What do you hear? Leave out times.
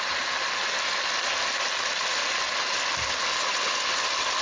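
Diced onions frying in olive oil and butter in a stainless steel pot, stirred with a wooden spoon that knocks against the pot now and then, over a steady low hum.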